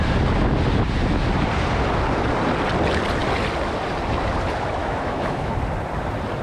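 Water rushing and splashing as an inflatable tube rides down a water slide and out into the runout pool, a steady wash that eases slightly toward the end.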